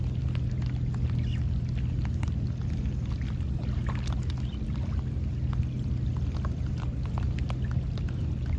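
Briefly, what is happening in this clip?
Shallow river water at the bank lapping and trickling around a person wading in it, over a steady low hum, with scattered small ticks.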